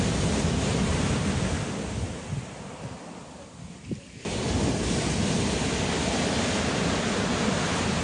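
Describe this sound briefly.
Waves breaking on a shingle beach.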